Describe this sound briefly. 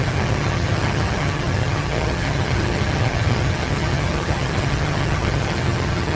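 Large sawmill band saw running steadily with a strong low hum, its blade sawing through a gayam log.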